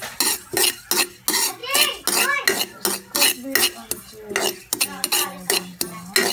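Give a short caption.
A spatula stirring and scraping sesame seeds around a dry metal pan, toasting them over medium heat.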